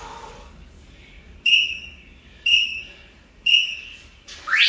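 Interval workout timer giving three short high beeps, one a second, counting down the end of a rest, then a run of quick rising chirps that signal the start of the next work interval.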